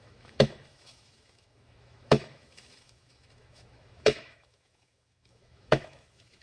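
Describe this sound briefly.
Vintage Russian Topor axe chopping into a frozen hardwood log.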